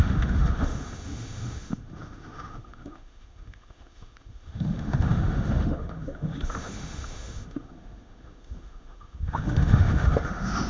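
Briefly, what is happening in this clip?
Scuba diver breathing through a regulator underwater.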